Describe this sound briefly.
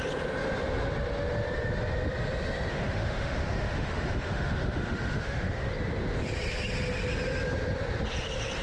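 Electric go-kart motor whining, its pitch rising and falling with speed, over the rumble of the kart's tyres and chassis on a concrete track.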